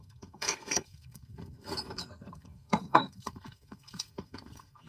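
A knife scraping and knocking as a fisherman works on a red fish, with a run of small clicks between. Two sharp knocks just after three seconds in are the loudest.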